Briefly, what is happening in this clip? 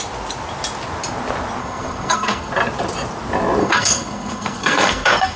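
Steel parts clinking and knocking against the bench vise and each other as they are handled and set up for tack welding.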